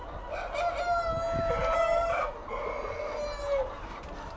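Roosters in a flock of breeder chickens crowing: one long crow from about half a second in to about two and a half seconds, then another shorter crow around three seconds, over the calls of the flock.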